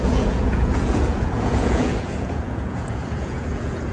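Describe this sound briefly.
A breeze blowing across the microphone.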